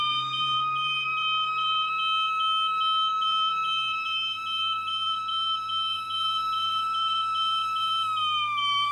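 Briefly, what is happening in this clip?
A smoke alarm beeping rapidly, high and piercing, over a fire-engine siren that winds up into a steady wail, dips briefly and rises again, with a low rumble underneath.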